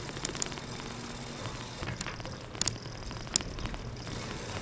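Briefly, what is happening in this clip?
A bicycle being ridden over paving stones, heard from a handlebar-mounted camera: steady rolling and rattling noise with a few sharp knocks.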